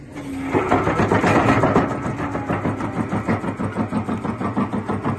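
Xcentric XC30 crusher bucket on an excavator crushing a concrete block: its oscillating steel jaw knocks and crunches in a rapid, even rhythm of several strokes a second over the excavator's engine and hydraulics. The crushing starts and grows loud about a second in.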